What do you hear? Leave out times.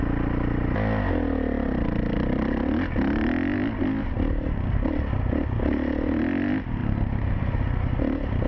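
Dirt bike engine revving up and down repeatedly as it accelerates, shifts and backs off over a motocross track, with wind rushing over the handlebar-mounted microphone.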